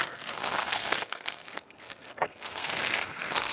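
Crisp roasted laver (gim) wrapped round rice crackling and crunching as it is bitten and chewed close to a clip-on microphone.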